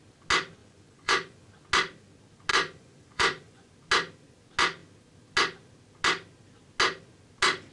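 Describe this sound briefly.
Mechanical pyramid metronome ticking steadily, about 85 beats a minute.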